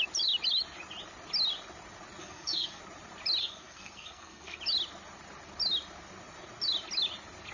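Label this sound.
white-eye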